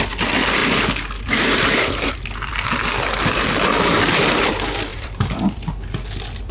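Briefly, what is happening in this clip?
Thin clear plastic bag crinkling and rustling in irregular bursts as it is pulled off a leather handbag.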